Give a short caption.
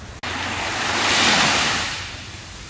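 Small waves washing up on a sandy beach.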